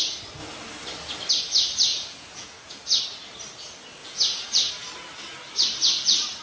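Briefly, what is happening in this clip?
Small birds chirping.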